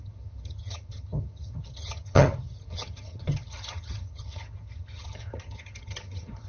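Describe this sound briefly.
Fingers handling small pieces of paper craft card and sticky backing, giving soft rustles and scattered small clicks.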